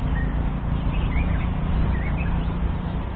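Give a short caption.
Wind buffeting the microphone, a steady low rumble with a faint hum in it, with faint scattered clicks and short chirps above it.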